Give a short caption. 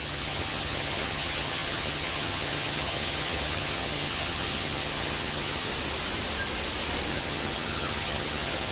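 Staged earthquake and flood special effect: a loud, steady rush of pouring water over a deep rumble.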